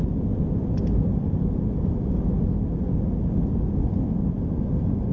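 Cabin noise inside an Airbus A320 airliner on the ground: a loud, steady low rumble of the engines and airframe, with a brief click about half a second in.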